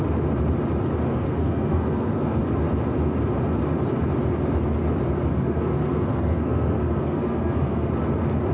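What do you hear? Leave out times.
Steady, even cabin noise inside a Bombardier CRJ900 jet airliner in flight. It comes from the plane's two rear-mounted turbofan engines and the air rushing past the fuselage.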